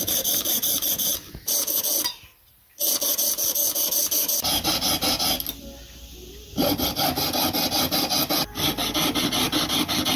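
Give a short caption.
Jeweller's piercing saw cutting through a metal ring with a fast back-and-forth rasp of the fine blade, in runs that stop and start several times.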